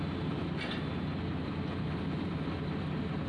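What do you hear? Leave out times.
Steady drone of heavy diesel engines: a Komatsu PC450 hydraulic excavator working as it loads an Eicher tipper truck running alongside.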